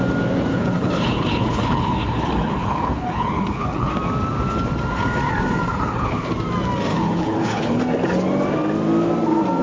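Police car siren on a wail, its pitch rising and falling slowly about every four seconds, over steady engine and road noise from the moving cruiser.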